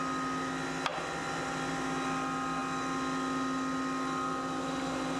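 Jones & Shipman 1305 universal cylindrical grinder running, with its OD grinding-wheel spindle and headstock turning: a steady machine hum with several constant whining tones. A single sharp click comes about half a second in.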